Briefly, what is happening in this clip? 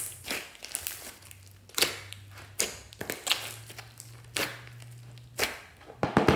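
Slime being squished and stretched by hand, giving irregular sticky pops and crackles, some sharper than others.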